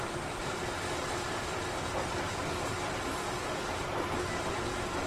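Interior running sound of a Tobu 50050-series electric train car: a steady rumble of wheels on rail, with the air conditioning running, and a slightly louder clatter about four seconds in.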